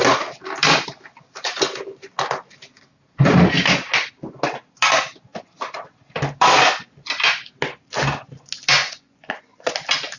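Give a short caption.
A sealed Upper Deck The Cup hockey card tin being unwrapped and opened by hand: irregular crinkling and tearing of its plastic wrapping, mixed with clacks and knocks as the metal tin and its lid are handled and set down.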